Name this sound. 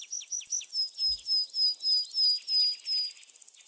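birds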